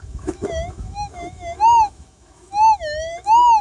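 Minelab GPZ 7000 metal detector's audio: a steady threshold hum broken by target responses, short tones that swell and bend up and down in pitch as the coil sweeps over the spot. The three loudest come about two, three and three-and-a-half seconds in. It is the sharpened signal of a buried target, which turns out to be a small flat gold nugget.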